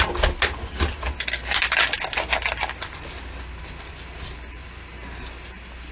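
A quick run of clicks, taps and rustles as a plastic stencil and spray bottles are handled on a paper-covered table, loudest about two seconds in, then quiet.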